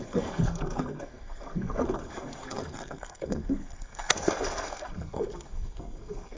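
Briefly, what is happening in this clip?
Wind buffeting the microphone and choppy lake water slapping and lapping against a small boat's hull, in uneven gusts and splashes.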